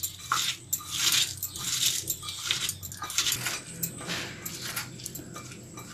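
A hand rubbing and squeezing salted, finely chopped banana stem pieces in a glass bowl, a rhythmic rustling squish roughly two to three times a second, with glass bangles jingling on the wrist. Rubbing the stem with salt softens it so it cooks quickly.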